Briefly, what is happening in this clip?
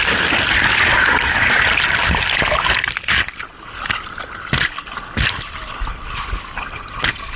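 Water rushing and splashing over a camera fixed at the waterline of a dragon boat under way.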